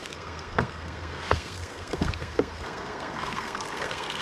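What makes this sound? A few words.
shotgun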